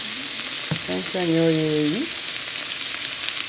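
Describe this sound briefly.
Small dried fish (nsensa) with shredded vegetables and tomato frying in a pan, a steady sizzle as it is stirred with a wooden spoon.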